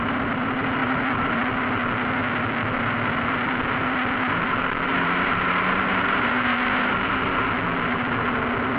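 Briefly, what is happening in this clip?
Mazda MX-5 race car's four-cylinder engine running hard at racing speed, heard from inside the cockpit over a steady rush of wind and road noise.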